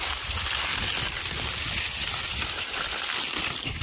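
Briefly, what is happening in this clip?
Dry corn leaves and husks rustling and crackling as someone pushes through standing, dried-out corn plants and takes hold of an ear, in several louder bursts, over a steady low rumble of wind on the microphone.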